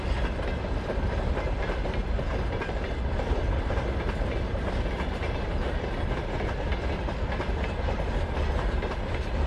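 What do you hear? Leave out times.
Freight train of open gondola cars rolling past, the steel wheels clattering steadily on the rails in a dense stream of clicks.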